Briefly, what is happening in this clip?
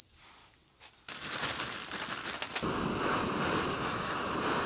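Insects chirring in a steady, high, even drone.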